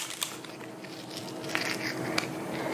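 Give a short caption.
Dried chili peppers being broken apart and seeded by hand, their brittle skins crackling and crunching in irregular snaps.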